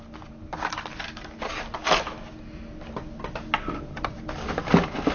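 Blister-packed Hot Wheels die-cast cars being handled and pulled from their cardboard case: irregular light clicks and rustles of plastic packaging and card.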